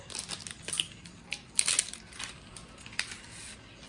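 A paper tea-bag sachet crinkling and tearing open, with scattered light clicks and rustles from handling the tea box; a brief denser rustle about two seconds in.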